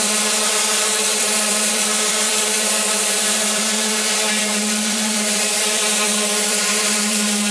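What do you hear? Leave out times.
Electric orbital sander running steadily against a wooden timber-frame post, a motor whine over the hiss of the abrasive on the wood.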